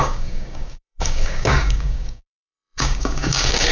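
Plastic wrapping being cut and torn off a sealed trading card box, crinkling and tearing in three stretches with silent gaps between them.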